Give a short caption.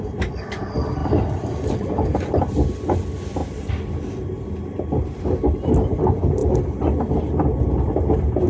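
Cabin noise inside a moving Öresundståg electric train: a steady rumble with many clicks and clacks of the wheels over rail joints and switches.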